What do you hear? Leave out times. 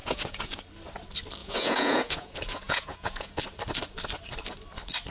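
Close-miked eating of thick noodles in sauce: wet chewing and mouth clicks.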